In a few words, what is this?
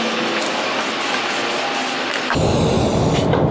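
spray can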